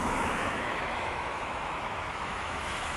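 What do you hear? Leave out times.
Road traffic passing on rain-wet asphalt.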